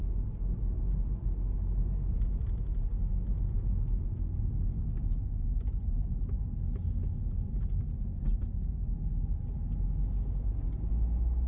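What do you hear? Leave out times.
Car driving at a steady pace: a continuous deep rumble of engine and tyres on the road, with scattered faint light ticks and clicks.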